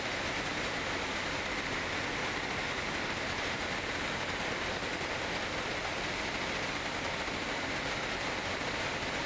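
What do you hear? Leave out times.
Maize sheller (corn thresher) running steadily with a loud, continuous mechanical drone and a dense noisy rush as it threshes the cobs and shelled kernels stream out.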